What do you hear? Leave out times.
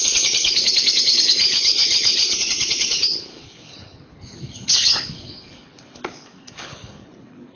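Lovebird calling.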